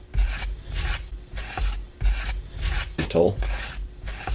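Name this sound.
metal rib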